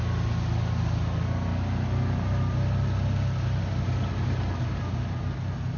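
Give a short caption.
Off-road side-by-side engine running steadily, heard from on board: a low drone that rises and falls slightly in pitch as the vehicle crawls along a muddy track.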